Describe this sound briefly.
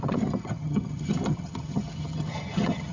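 Irregular clicks, knocks and clinks as metal lock parts and a screwdriver are handled and fitted inside a motorcycle's plastic top case, over a steady low hum.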